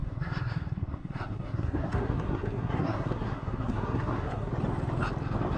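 Triumph Speed 400 single-cylinder engine running at low speed as the motorcycle rolls over the wooden plank deck of a steel truss bridge, with scattered knocks and clatter from the planks under the tyres.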